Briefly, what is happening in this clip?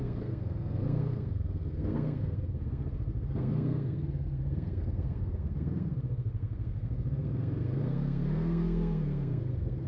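Side-by-side buggy (UTV) engine running under load on the onboard microphone, its pitch rising and falling over and over as the throttle is worked through mud and water, with clattering from the vehicle body.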